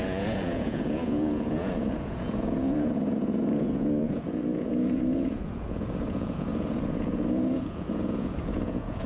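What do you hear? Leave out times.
Dirt bike engine running as it is ridden, its pitch rising and falling again and again as the throttle opens and closes.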